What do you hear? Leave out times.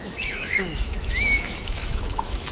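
A garden tool scraping and scratching through dry, stony soil in long spells, while songbirds chirp throughout.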